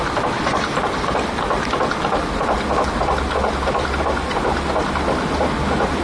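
A dog lapping water from a small plastic tray: a faint, quick, regular run of wet laps, about three or four a second.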